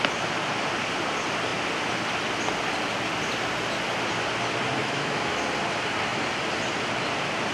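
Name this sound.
ambient noise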